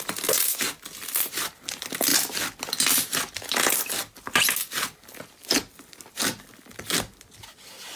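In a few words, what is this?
slime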